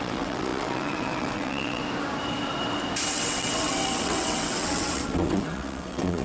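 A JR Kyushu 415-series electric train standing at the platform with a steady equipment hum. About two and a half seconds in, a loud hiss of compressed air runs for about two seconds, followed by two heavy thuds as the sliding doors close before departure.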